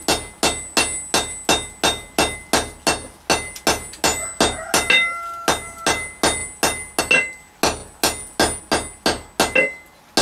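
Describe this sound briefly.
Blacksmith's hand hammer forging a glowing-hot bar on an anvil.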